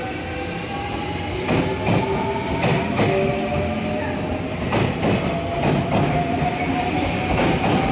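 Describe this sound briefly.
JR Central 383 series electric train pulling away from the platform. Its motor whine rises steadily in pitch as it gathers speed, and the wheels clack over rail joints, the clacks coming closer together and growing louder.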